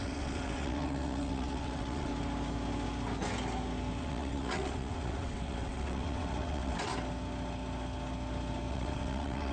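Furukawa mini excavator's diesel engine running while the boom and bucket are worked, with a steady whine from the machine that steps in pitch a few times. Three sharp clacks stand out, at about three, four and a half and six and a half seconds in.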